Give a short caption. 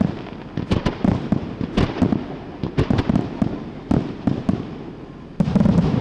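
Aerial firework shells bursting and crackling in a rapid barrage.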